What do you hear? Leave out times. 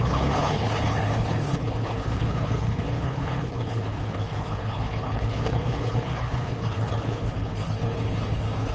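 Semi truck's diesel engine running steadily at low speed while the rig manoeuvres to park.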